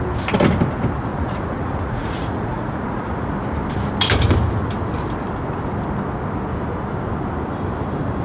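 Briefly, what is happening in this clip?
Steady city street background noise.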